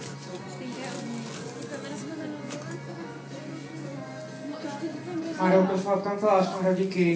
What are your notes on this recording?
praha, shopping mall, h&m, closing hour